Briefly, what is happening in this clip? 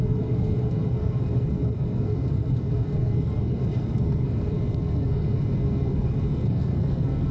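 Cabin noise inside an Airbus A330-343 with Rolls-Royce Trent 700 engines, a steady low rumble of the engines and airframe as it rolls along the ground on the way to takeoff.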